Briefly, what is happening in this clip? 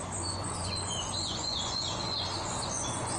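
Several small songbirds singing and chirping in quick, overlapping phrases.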